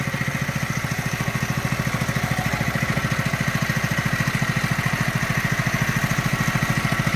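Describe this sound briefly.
Honda GX160 5.5 hp single-cylinder engine running steadily, belt-driving an air blower used to aerate live seafood.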